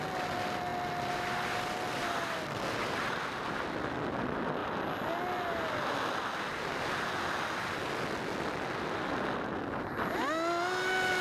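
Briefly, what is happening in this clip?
Hymax 2700kv electric inrunner motor spinning a 6x4 APC propeller, heard from the plane's onboard camera as a steady whine over rushing wind.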